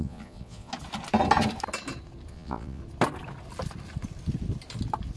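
Scattered metallic clinks and knocks as the landing net's metal frame and fishing tackle are handled against the fibreglass boat while a fish is taken out of the net, over a low steady rumble of wind and water.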